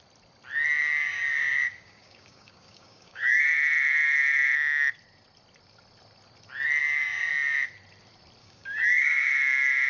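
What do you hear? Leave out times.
Male toad's breeding call.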